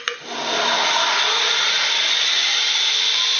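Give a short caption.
Ameribrade Fastback 2x72 belt grinder.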